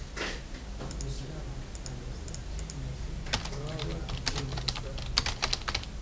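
Keystrokes on a computer keyboard: a few key clicks about half a second in, then a quick run of typing from about three and a half seconds in, over a faint steady hum.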